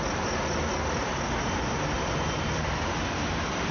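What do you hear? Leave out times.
Steady distant city traffic rumble heard from a high window, with a faint steady high-pitched tone over it.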